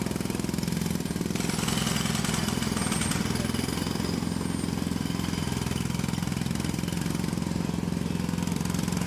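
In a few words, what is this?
construction machinery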